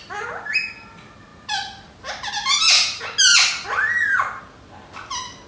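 A lutino rose-ringed (Indian ringneck) parakeet calling: a string of short, squeaky, chattering calls. The loudest and densest run comes about halfway through and includes a whistle that rises and falls, and one last short call follows near the end.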